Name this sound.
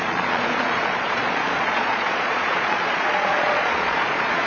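applause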